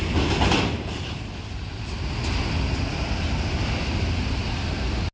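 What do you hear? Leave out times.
Steady low rumble of large diesel coaches driving slowly onto a ferry.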